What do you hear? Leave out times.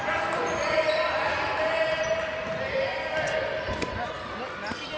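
A basketball dribbled and bouncing on a hardwood gym floor during play, with voices of players and onlookers echoing in the gym.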